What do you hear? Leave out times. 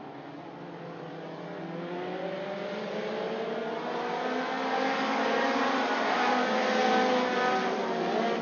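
A field of four-cylinder dirt-track stock cars racing, several engines revving and backing off together through the turns.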